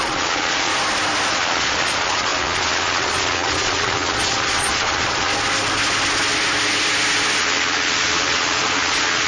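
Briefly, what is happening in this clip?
Onboard sound of a Locost kit racing car at speed: a steady rush of wind over the action camera's microphone, with the engine's note running underneath at fairly constant revs.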